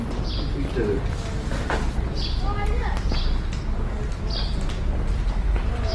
Harbour Approach Rd, Folkestone, Regno Unito - GG Folkestone-Harbour-A 190524-h14
Total time about 36 min: recording divided in 4 sections: A, B, C, D. Here is the first: A.
Folkestone, UK, 24 May, 14:01